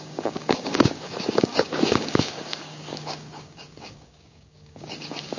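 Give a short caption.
Graphite pencil scratching on paper while writing.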